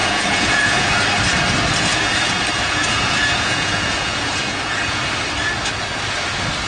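Container freight wagons of a Pacific National intermodal train rolling by on the rails: steady wheel rumble with clacking over the rail joints and a few brief faint wheel squeals. The sound slowly fades as the tail of the train moves away.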